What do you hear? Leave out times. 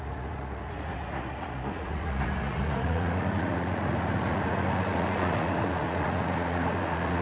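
Hitachi ZX870-3 high-reach demolition excavator's diesel engine running steadily.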